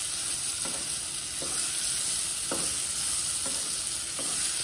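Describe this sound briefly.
Peeled beans frying in olive oil with turmeric and garlic, a steady sizzle.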